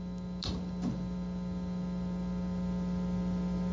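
Steady electrical mains hum, a low tone with fainter overtones, slowly growing a little louder. A single short, sharp click about three-quarters of half a second in.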